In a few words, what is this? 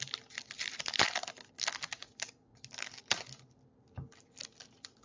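foil wrapper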